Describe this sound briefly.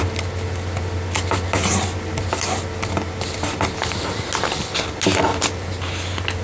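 A sheet of origami paper being folded and creased by hand: soft rustles and scattered sharp little clicks as fingers press the folds flat.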